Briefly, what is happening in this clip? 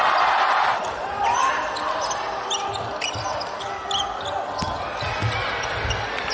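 Basketball game sound in an arena: a ball bouncing on the hardwood court and short sharp court noises over a steady crowd murmur.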